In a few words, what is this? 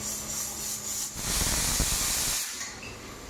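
pressure cooker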